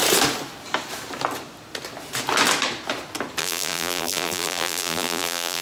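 Paper shopping bag and brown paper wrapping rustling and crinkling as hands rummage through them, in irregular crackly bursts that grow fuller in the second half.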